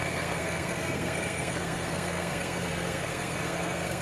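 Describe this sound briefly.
Fishing boat's engine running steadily, a constant low drone.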